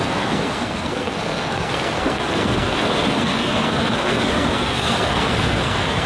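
Sea water rushing and splashing past a sailboat under way and around the towed inflatable dinghy's wake: a steady, even rush of water.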